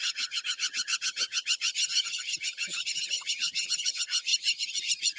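An animal's rapid high trill, about ten pulses a second, held steadily and stopping near the end.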